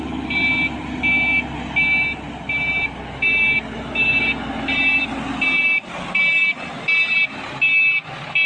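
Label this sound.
wheel loader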